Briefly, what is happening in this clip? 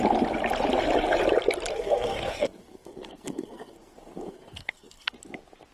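River water gurgling and rushing around a camera held under the surface, muffled and surging.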